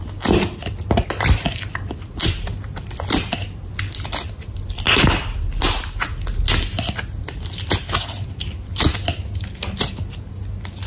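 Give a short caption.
Thin clear plastic clay containers crinkling and snapping in the hands as soft modeling clay is pried and peeled out of them: irregular short crackles, a few sharper snaps among them.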